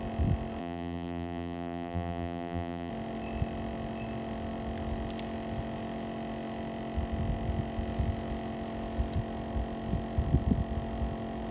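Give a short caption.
Steady electrical hum with several fixed tones, broken by scattered dull low thumps and knocks.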